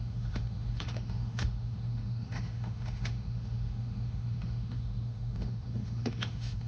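Tarot cards being picked up, moved and laid down on a table: scattered light clicks and taps of card against card and card on table, over a steady low hum.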